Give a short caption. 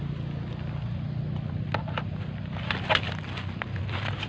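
Dry leaf litter crackling and rustling under footsteps in a few short bursts.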